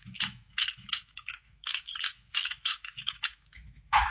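Toy sonic screwdriver from Character Options, the 9th/10th Doctor model, shaken and rattling in quick, irregular clicks, with a fuller knock near the end. Its screw has been loosened a little so the parts inside sound a bit loose.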